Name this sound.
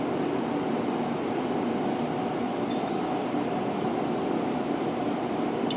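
photo-etch bending tool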